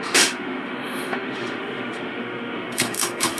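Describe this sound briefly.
Broan 52-inch ceiling fan running steadily, a constant whooshing hum.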